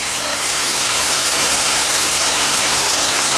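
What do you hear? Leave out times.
Steady rain falling, fading in and growing gradually louder, with scattered sharp ticks of single drops.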